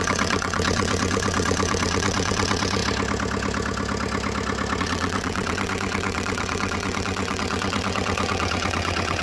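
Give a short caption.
Lombardini LDA 672 air-cooled two-cylinder diesel in a Valpadana 330 tractor, idling steadily as it warms up after a cold start in frost.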